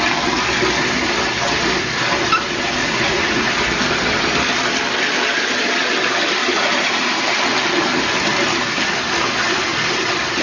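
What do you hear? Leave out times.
Bathtub tap running, water pouring into a filling tub with a steady rush.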